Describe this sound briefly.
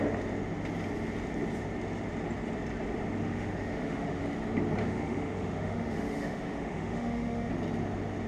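Tracked excavator's diesel engine running steadily, a constant hum.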